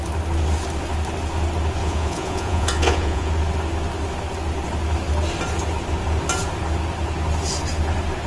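A perforated metal spatula stirring a dry mix of grated ash gourd, coconut and nuts in a kadai, with a few clinks of the spatula against the pan, over a steady low hum.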